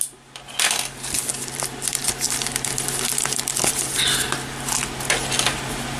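A thin plastic bag of model-kit parts crinkling and crackling as it is handled and worked open, with many quick, irregular sharp clicks. A faint, steady low hum runs underneath.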